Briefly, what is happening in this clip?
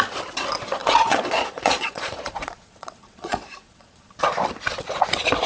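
Hands handling a folded cardboard display box and foil-wrapped Kinder Surprise chocolate eggs: bursts of cardboard scraping, foil rustling and sharp clicks as the eggs are lifted out of their compartments. The handling comes in about five spells with short pauses between them.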